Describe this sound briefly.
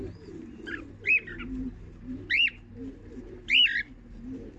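Cockatiels calling.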